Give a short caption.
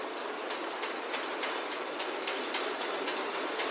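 Loaded metal roll cage trolley rattling and clattering steadily on its castors as it is pushed over a tiled floor.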